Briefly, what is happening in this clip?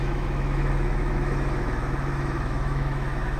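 A steady, low engine drone that holds one pitch throughout.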